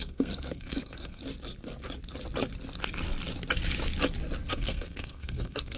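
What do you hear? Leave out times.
Close-miked eating: a person chewing and biting food, a dense run of small crackles and clicks.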